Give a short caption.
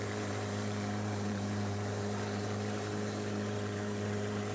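Longtail boat's inboard engine running steadily at cruising speed, a deep even drone, with the hiss of wind and water over it.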